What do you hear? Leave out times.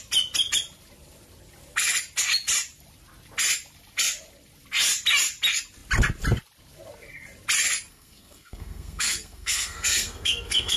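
Grey-cheeked bulbul (cucak jenggot) calling in repeated bouts of rapid chattering notes, several ending in a short wavering high whistle.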